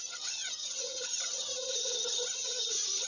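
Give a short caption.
A handheld rotary tool with a cut-off wheel spins up and cuts through a threaded metal throttle elbow tube.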